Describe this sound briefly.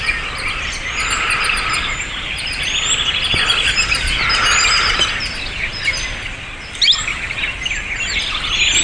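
Outdoor forest ambience full of bird calls: many short high chirps repeating throughout.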